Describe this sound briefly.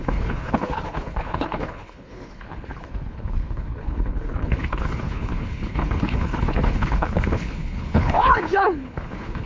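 2019 YT Capra mountain bike descending fast on singletrack, heard from a GoPro on the rider. Tyres roll over packed dirt, rocks and a stretch of wooden planking, with frequent rattling knocks from the bike and wind buffeting the microphone.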